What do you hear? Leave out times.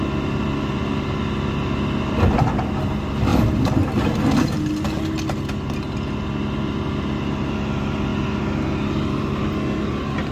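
John Deere backhoe loader's diesel engine running steadily while the bucket scrapes at an old brick wall.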